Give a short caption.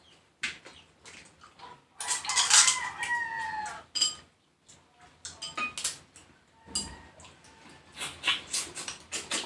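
Close eating sounds: slurps and sharp clicks from snails in coconut sauce being sucked from their shells and crab shell being picked apart by hand.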